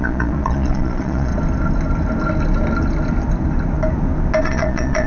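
Reagent mixture tipped from a small vial into a glass Erlenmeyer flask, pouring and dripping, with a quick run of sharp ringing ticks against the glass in the last second or so.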